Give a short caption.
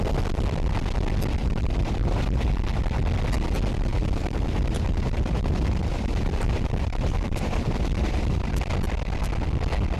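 Passenger train running at speed, heard from a camera mounted on the outside of the carriage: a loud, steady rush of wind buffeting the microphone over the rumble of the wheels on the rails.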